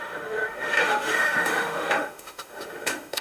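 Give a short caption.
Handling noise.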